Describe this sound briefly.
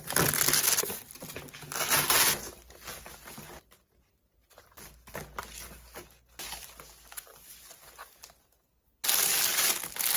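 Plastic packaging being crinkled, rustled and torn in irregular bursts: a plastic mailer bag, bubble wrap and plastic-wrapped food packs being handled and unwrapped.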